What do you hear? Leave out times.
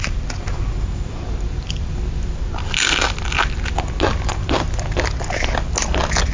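Close-up eating sounds: crunching bites and chewing of a Vietnamese rice-paper roll of nem nướng pork sausage, fresh herbs and crispy fried rice-paper.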